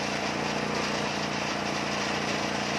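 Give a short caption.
Small engine of a homemade band sawmill running steadily under load while the band blade cuts through a red box hardwood log.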